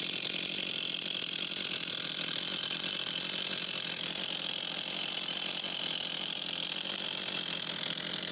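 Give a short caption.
Stihl 036 two-stroke chainsaw engine running steadily.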